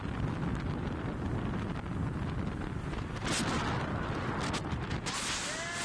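Wind buffeting a phone microphone on a motorboat running fast over open sea, a loud rough rushing throughout. It brightens into a harsher hiss briefly about three seconds in and again from about five seconds in, where a short yell rides over it.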